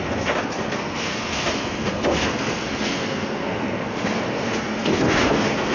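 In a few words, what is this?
machinery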